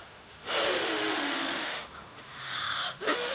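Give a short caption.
A child's breathy, gasping vocal sounds.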